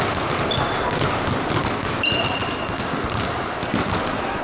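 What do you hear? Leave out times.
Several basketballs bouncing irregularly on a hardwood gym floor during warm-up shooting, many sharp knocks overlapping, with a few brief high squeaks of sneakers.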